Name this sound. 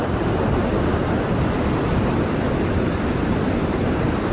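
ocean surf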